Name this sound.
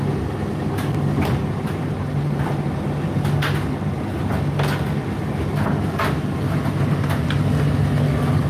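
tumble dryer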